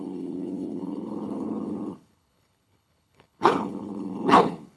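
Small long-haired dog growling while its chest is scratched, a drawn-out grumbling growl for about two seconds. After a short pause comes a second, shorter growl with two louder peaks, at its start and near its end: the dog is asking to be petted.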